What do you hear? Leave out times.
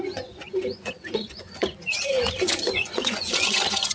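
Young francolin chicks chirping in many short, high calls.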